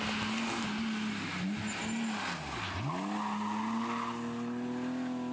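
BMW M3 E36 rally car's straight-six engine at high revs, its note dipping sharply about halfway through and then climbing steadily under acceleration, with tyres skidding as the car slides through a bend.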